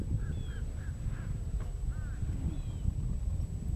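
Wind rumbling on the microphone, with a bird calling a quick run of four short notes about a second in and a few fainter calls later.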